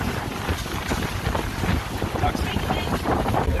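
Wind buffeting the microphone on the deck of a moving catamaran, an uneven low-pitched noise, with the open sea around the boat.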